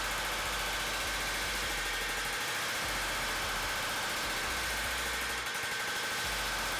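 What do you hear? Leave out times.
Sosa Metalworks Shape-O-Matic helve-type power hammer running with its shrinking dies, hammering a disc of sheet metal in rapid blows that run together into one steady hammering. This is the shrinking stage, gathering the edge of the disc to raise it into a bowl.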